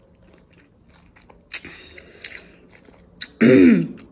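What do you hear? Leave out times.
Close-up chewing and crunching of a chamoy pickle stuffed with Takis chips and Fruit Gushers, with many small crisp crunches and wet mouth sounds.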